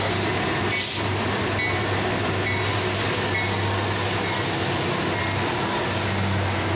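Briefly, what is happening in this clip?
Norfolk Southern freight train rolling past.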